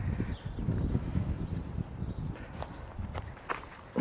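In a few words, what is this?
footsteps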